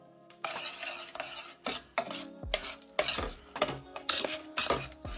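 Metal spoon stirring and mashing soft cooked yellow split peas in a stainless steel saucepan: wet scraping strokes against the pan, about three a second, starting about half a second in.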